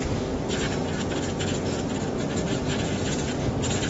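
Felt-tip marker writing on paper: faint, short scratchy strokes of the marker tip over low room hiss.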